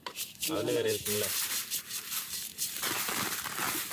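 Hot dry-roasted rice grains being tipped from a pot onto a woven bamboo winnowing tray and spread with a stick: a dense, crackling patter of grains on the bamboo, starting about one and a half seconds in. A brief voice speaks just before it.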